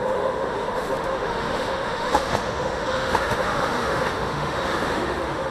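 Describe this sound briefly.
Ride noise of a Xiaomi Mijia M365 electric scooter picked up by a camera mounted on it: a steady whine from its hub motor over road and wind noise, with a few sharp knocks.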